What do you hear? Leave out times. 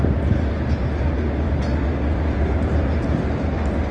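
DDB1 diesel multiple unit running as it moves away along the platform: a steady low diesel drone under even rolling noise from the train.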